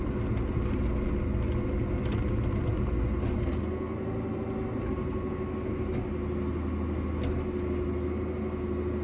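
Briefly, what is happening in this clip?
Cat 305.5 mini excavator's diesel engine and hydraulics running steadily under work, with a few sharp knocks as the bucket digs and rakes through ground and brush.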